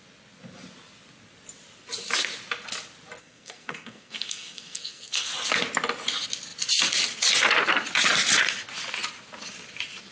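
Irregular rustling and scraping noises in uneven bursts, beginning about two seconds in.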